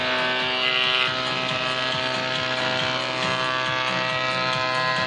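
Combination jointer-planer running with a steady hum from its motor and cutterhead, a board feeding through the thickness planer beneath the jointer tables.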